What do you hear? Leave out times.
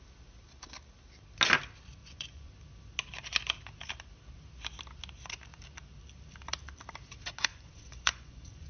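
Hard plastic RC truck chassis parts being handled and fitted onto the chassis rails: scattered clicks, taps and short scrapes, with a low steady hum underneath.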